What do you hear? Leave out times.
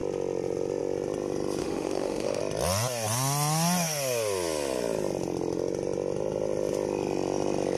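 Two-stroke petrol chainsaw cutting longan wood: the engine revs up to full throttle in about five bursts as the chain bites, and drops back to idle between cuts.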